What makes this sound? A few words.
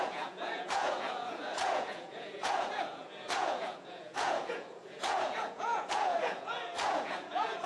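chest beating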